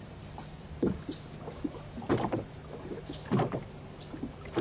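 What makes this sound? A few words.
boat hull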